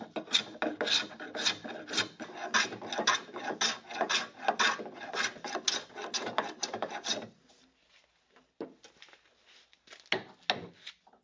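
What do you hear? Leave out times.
Hand tools shaping a walnut shotgun stock.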